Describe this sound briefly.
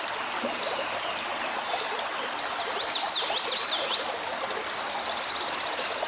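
Steady rushing of a running stream in a nature recording.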